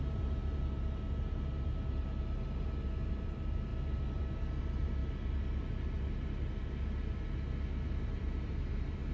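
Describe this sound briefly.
Helicopter in flight, heard from inside the cabin.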